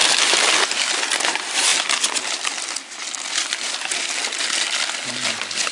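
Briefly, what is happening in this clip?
Paper wrapping of a fish and chips parcel crinkling and rustling as hands pull it open.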